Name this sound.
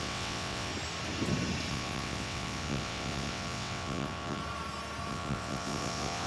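tamping machine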